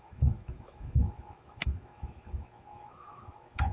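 A single sharp click of a computer mouse button, with a few soft, low thumps before and after it.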